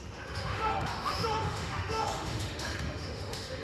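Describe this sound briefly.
Basketball being dribbled on a hardwood court during live play, with players' shouts and calls in between, echoing in a large sports hall.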